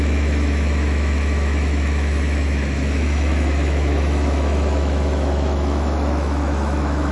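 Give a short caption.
Kubota L3240 compact tractor's four-cylinder diesel engine running steadily as the tractor is driven about.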